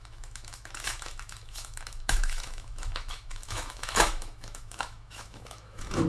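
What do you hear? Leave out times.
Foil trading-card pack wrapper crinkling and tearing as it is ripped open by hand.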